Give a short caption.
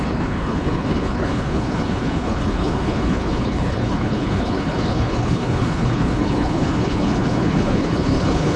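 JR West 500 series Shinkansen train running, a steady rumble and rush of running noise.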